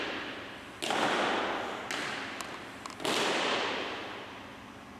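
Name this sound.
boot stamps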